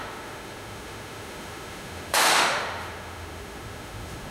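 A single shot from a Ruger SR22 .22 LR pistol about two seconds in, sharp and then trailing off over about half a second. The fading tail of the previous shot is heard at the very start. The shots are part of a slow, evenly spaced string.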